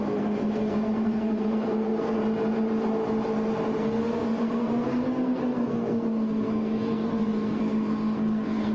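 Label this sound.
outboard motor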